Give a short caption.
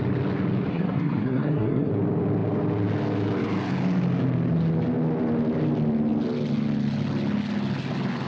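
Propeller-driven B-17 Flying Fortress bombers, their radial piston engines droning steadily through the whole stretch.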